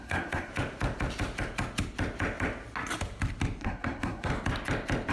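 Chef's knife rapidly chopping fresh herbs finely on a wooden cutting board: a steady run of sharp knocks, about five a second.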